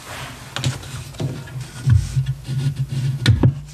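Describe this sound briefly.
Metal laser engraver frame being handled and shifted on a wooden spoilboard: repeated knocks, clicks and scrapes as it is set down and nudged into place over its feet.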